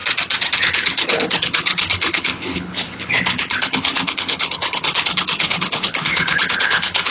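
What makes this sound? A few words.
felting needle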